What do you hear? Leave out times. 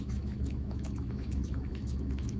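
A Chihuahua puppy chewing a crunchy treat: a run of quick, irregular, crisp crunches.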